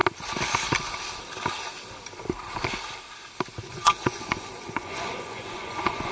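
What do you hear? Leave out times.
Skis hissing and scraping through snow.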